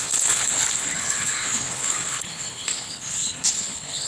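Thick curry being tipped from a metal cooking pot into a ceramic bowl, with a few sharp clinks of metal on the bowl. The loudest clink comes about half a second in.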